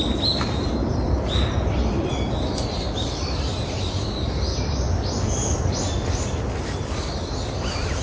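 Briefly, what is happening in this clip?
Woodland ambience: small birds chirping now and then over a steady low background rumble.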